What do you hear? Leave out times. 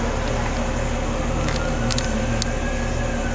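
Inside a 2001 New Flyer D40LF city bus, its diesel engine idling steadily while the bus stands still.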